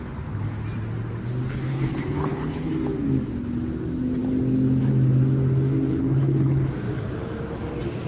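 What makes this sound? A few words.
car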